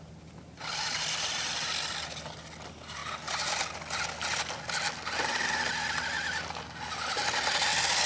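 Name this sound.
RC car motor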